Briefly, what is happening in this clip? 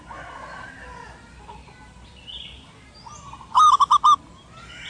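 Zebra dove cooing.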